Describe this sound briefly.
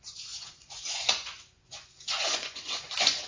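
Plastic toy packaging being torn open by pulling its tape-like tear strip.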